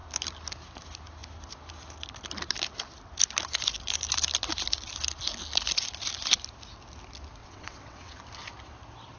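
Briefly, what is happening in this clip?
Crinkly printed wrapper being torn and peeled by hand off a plastic surprise egg.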